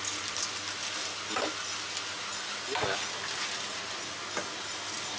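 A spoon scraping and clinking as seasoning is scooped from plastic tubs and a steel mixing bowl of cut fruit. There are three sharp clinks, spaced about a second and a half apart, over a steady hiss.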